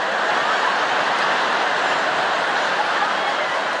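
A large theatre audience laughing loudly and steadily in a continuous roar of many voices.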